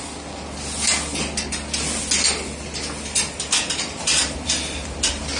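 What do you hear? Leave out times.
Irregular metallic clinks and rattles of cows' tether chains as the tethered cows eat hay, over a steady low hum.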